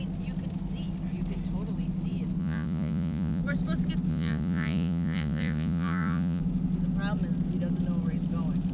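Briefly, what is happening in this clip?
Steady low drone of a Jeep's engine and tyres at highway speed on a wet road, heard from inside the cabin, with voices talking over it at times.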